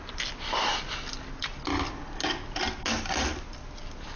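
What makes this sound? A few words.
clicks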